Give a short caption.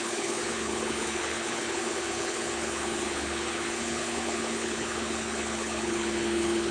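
Vintage Hoover canister vacuum cleaner running steadily, a constant motor hum with a hiss of suction, while its floor tool is pushed back and forth over carpet.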